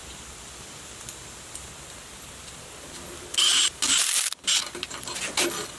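Makita cordless impact driver run in two short bursts, hammering a nut tight on a steel clamp bracket around a steel lally column. A few lighter clanks of handling the metal follow.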